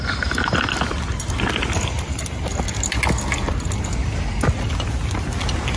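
Footsteps on a dry dirt trail: uneven scuffs and crunches with a few sharp clicks, the loudest about two and a half seconds in.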